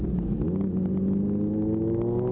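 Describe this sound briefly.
Motorcycle engine accelerating under load.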